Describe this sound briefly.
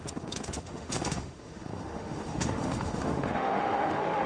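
Wind buffeting the microphone over the rumble of a bicycle rolling on pavement.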